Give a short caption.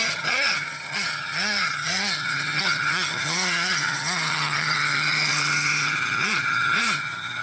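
Small two-stroke engine of an HPI Savage XL RC monster truck revving up and down as the truck drives about.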